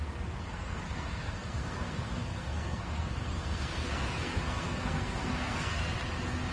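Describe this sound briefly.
Road traffic noise: a steady low rumble.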